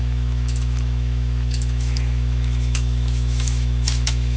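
A handful of scattered computer mouse clicks over a steady low hum.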